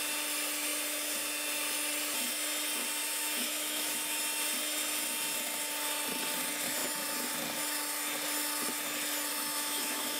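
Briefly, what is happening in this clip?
Electric hand mixer running steadily, its beaters whirring through whole eggs in a stainless steel bowl as they whip up into a pale foam; a faint, even motor whine.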